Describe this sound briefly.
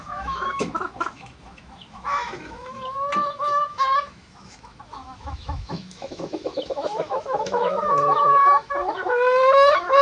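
Domestic chickens clucking and calling.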